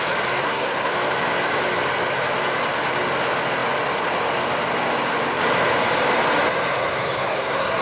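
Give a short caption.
Loram rail grinder at work: its grinding stones on the rails make a loud, steady rushing hiss over the drone of its diesel engines.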